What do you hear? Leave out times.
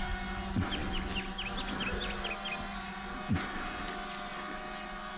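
Quadcopter drone hovering overhead: a steady hum of several even tones from its propellers, with a couple of soft knocks and a few high chirps over it.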